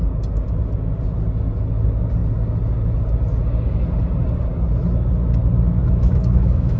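Steady low rumble of road and engine noise inside a Ford Ranger pickup's cab while driving, with a few faint clicks.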